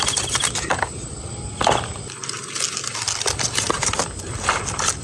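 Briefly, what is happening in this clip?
Cooked crab shells clicking and crackling as the crabs are picked up and handled on a banana leaf.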